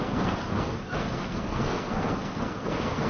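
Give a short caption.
Tram running along its rails: a steady rumble and rattle with repeated clicks and clatter from the wheels on the track.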